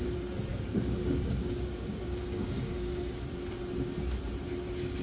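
S-Bahn commuter train running: a steady low rumble with a steady hum, and a faint high whine for about a second partway through.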